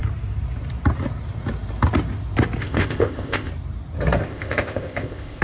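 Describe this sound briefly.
A basketball bouncing on an outdoor court and slapping into players' hands in a run of irregular sharp thuds, with a steady low rumble underneath.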